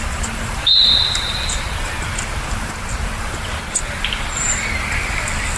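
Wind buffeting the microphone as a steady low rumble, with one short high whistle-like chirp about half a second in and a few faint ticks.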